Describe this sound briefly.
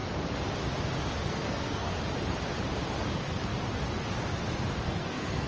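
Steady, even roar of Niagara's Horseshoe Falls, with the fast water of the river rushing over the brink.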